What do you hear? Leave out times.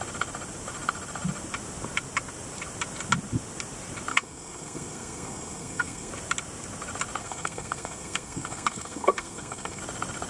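Underwater ambience picked up by a camera in its housing.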